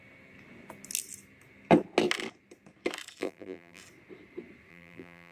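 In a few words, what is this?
gun parts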